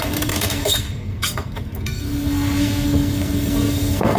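Sharp clicks and small knocks from the wiring and connector of a Ram 1500 fuel pump module being handled with pliers. From about two seconds in there is a steady low hum, broken by a short noise near the end.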